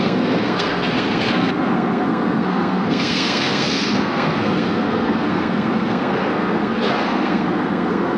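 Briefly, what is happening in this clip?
Oil drilling rig machinery running on the derrick floor.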